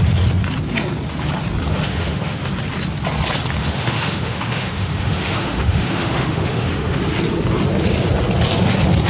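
Wind buffeting the microphone: a steady rumbling hiss.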